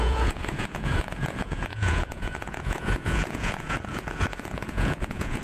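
Aerial fireworks display: a dense, irregular barrage of shell bursts, booms and crackling, one on top of another.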